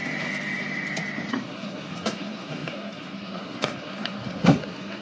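Toyota car idling with a steady hum while the driver's door opens, with a few sharp clicks and a heavier thump near the end as the driver climbs out.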